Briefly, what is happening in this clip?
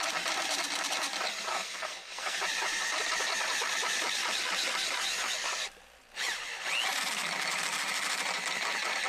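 Heavy corded drill boring a 1-inch hole through a Dana 60 steering knuckle: the motor runs under load while the large bit cuts with a rapid chatter.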